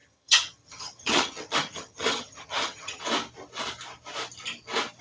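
A bite into a thin, crisp hot cocoa cookie, with one sharp crack about half a second in, followed by crunchy chewing at about two chews a second.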